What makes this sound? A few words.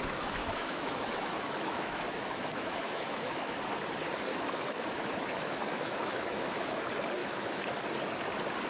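creek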